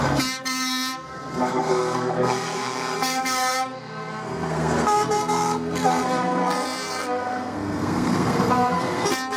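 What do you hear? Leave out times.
Lorry air horns blowing long blasts, several at once at different pitches, as a line of trucks drives past, with truck engines beneath.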